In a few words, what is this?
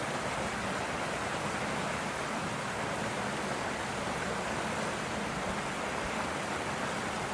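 noise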